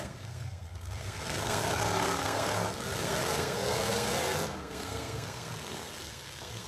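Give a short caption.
Full-size V8 demolition derby trucks' engines revving hard as the trucks ram and push one another, the pitch rising and falling in several long sweeps.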